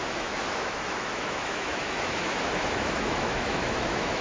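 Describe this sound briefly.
Sea surf breaking and washing against a rocky shore.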